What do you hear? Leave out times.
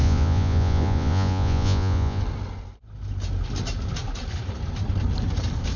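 A motor vehicle's engine running steadily with a low drone.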